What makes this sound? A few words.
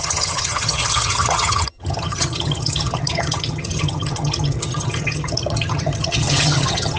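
water splashing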